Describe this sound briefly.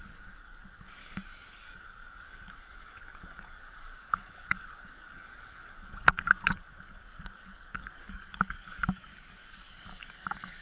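Water sloshing and splashing against a GoPro in its waterproof housing at the surface, with scattered sharp clicks.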